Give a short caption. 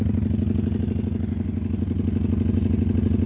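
A brand-new WPB Beast 190 pit bike's 190cc single-cylinder four-stroke engine running steadily on its first start.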